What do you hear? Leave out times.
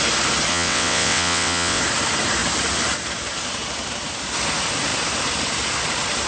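Steady rushing hiss of a man-made geyser's water jet erupting, as the column of water dies down.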